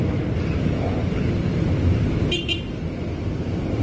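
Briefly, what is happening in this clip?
A bus's engine running as it drives past.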